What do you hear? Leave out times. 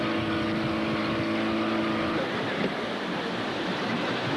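Motorboat engine running at a steady drone, heard from aboard with wind and water rushing past.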